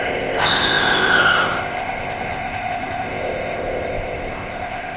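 A short hiss of compressed air from an electric train standing at the platform, about a second long and with a slightly falling whistle in it, over a steady electrical hum, followed by a few faint clicks.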